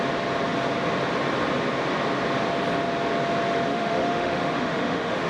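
Steady running noise heard from inside a New York City subway car: an even rush of rail and car noise with a constant high whine over it.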